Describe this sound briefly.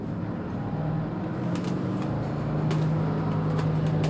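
Mercedes-Benz Citaro C2 city bus idling at a stop.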